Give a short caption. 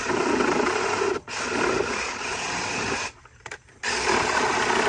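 Cordless HyperTough 20-volt reciprocating saw with a Diablo carbide-toothed demolition blade cutting through the nails between a wooden fence post and its 2x4 nailers. It runs in long cuts broken by a few short stops.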